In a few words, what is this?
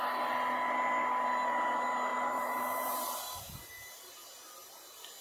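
hair dryer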